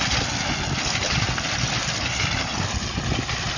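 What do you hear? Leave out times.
Wind buffeting the microphone in uneven gusts, over the faint, distant running of a Fordson Dexter tractor pulling a reaper and binder.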